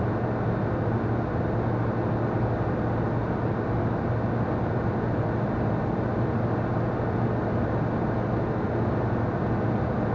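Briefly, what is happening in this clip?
Steady cockpit drone of a Robin CDI light aircraft in cruise: the turbodiesel engine and propeller running at constant power, with airflow noise over the canopy.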